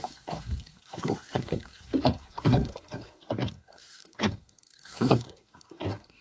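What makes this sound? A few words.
water on hull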